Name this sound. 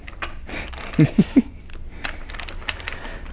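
grunting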